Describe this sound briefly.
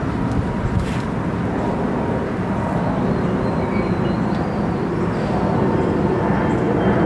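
Outdoor ambience of steady wind buffeting the microphone, with a few faint bird chirps.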